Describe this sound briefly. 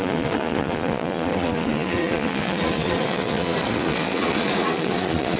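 Green Lantern, a Bolliger & Mabillard stand-up steel roller coaster, with its train rumbling along the track through loops and curves.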